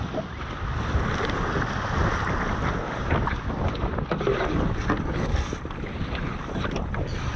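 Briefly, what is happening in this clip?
Wind buffeting the onboard microphone over water rushing and slapping along the hulls of a Tornado racing catamaran under sail, in uneven gusts and surges.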